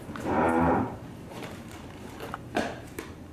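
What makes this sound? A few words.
humming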